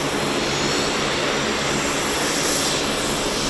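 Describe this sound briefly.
Lockheed C-130J-30 Super Hercules on the ramp with its Rolls-Royce AE 2100 turboprops running.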